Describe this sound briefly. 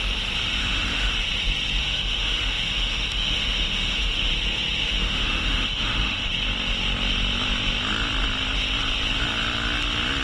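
Yamaha dirt bike engine running under load.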